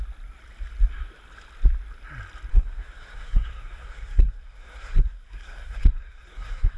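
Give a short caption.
Wading at a steady stride through knee-deep muddy lake water: the water sloshes and splashes.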